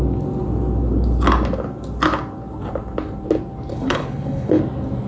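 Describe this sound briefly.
A person biting and chewing crunchy slate sticks: irregular sharp crunches and snaps.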